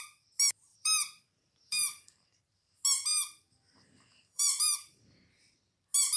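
A hand-squeezed rubber squeaky toy shaped like a tiger squeaking again and again. The short squeaks rise and fall in pitch and come singly or in quick pairs, roughly once every second or so.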